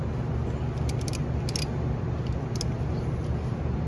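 A hand wrench clicking a few times against metal as a bolt is tightened, the clicks scattered from about a second in, over a steady low hum.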